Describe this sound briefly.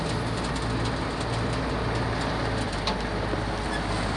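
Diesel engine of a Hitachi amphibious excavator running steadily.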